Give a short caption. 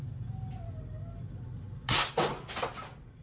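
A steady low rumble.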